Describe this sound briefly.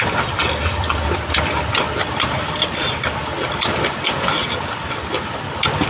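A person eating with the fingers from a metal plate: faint, irregular clicks and ticks of fingertips picking at food on the plate, with chewing.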